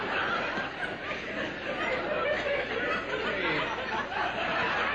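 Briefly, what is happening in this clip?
Studio audience laughing steadily, many voices chuckling and snickering together without a break.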